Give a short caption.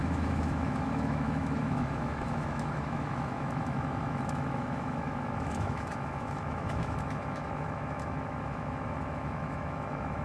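A 2006 MCI D4500CL coach's Caterpillar C13 ACERT inline-six diesel running under way.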